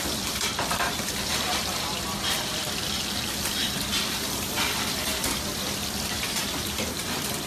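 Spaghetti sizzling in a sauté pan over a high gas flame, stirred with metal tongs that click against the pan now and then.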